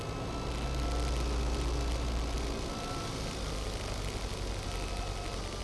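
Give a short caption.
Cessna 172's piston engine and propeller droning steadily, heard from inside the cabin on landing approach, with a steady whine over a deep rumble.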